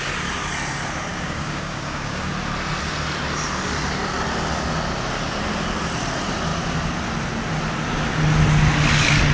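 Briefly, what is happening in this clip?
Road traffic.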